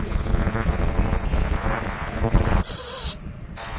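Tattoo machine running with a steady electric buzz, which stops about two and a half seconds in; bursts of hiss follow.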